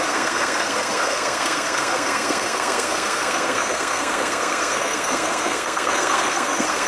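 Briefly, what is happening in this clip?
Shallow rocky stream running over a riffle: a steady rush of flowing water.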